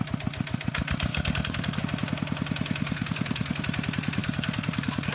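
Single-cylinder Kubota diesel engine of a walk-behind paddy tractor running steadily, an even fast chug of about ten beats a second. About a second and a half in the sound turns brighter and a little louder.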